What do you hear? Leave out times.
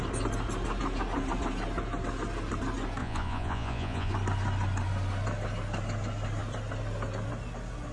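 Small crawler bulldozer's diesel engine running under load as it pushes soil, with a dense clatter, its note and loudness shifting a few times as the load changes.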